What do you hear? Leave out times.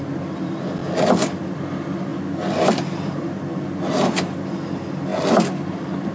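Kitchen knife slicing burdock root into thin rounds on a plastic cutting board.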